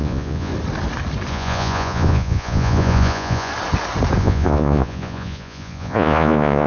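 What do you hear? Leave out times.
Wind rushing over the microphone of a skier going downhill at speed, with the hiss of skis on packed snow.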